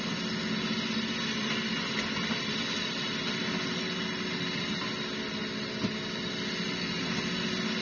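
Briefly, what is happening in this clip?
Hitachi hydraulic excavator's diesel engine running steadily under working load as it digs and swings, with a steady mechanical hum.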